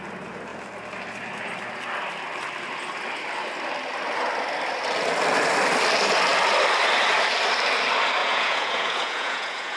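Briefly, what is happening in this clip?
Live-steam gauge 1 model of a BR Class 7 Britannia locomotive running on garden track.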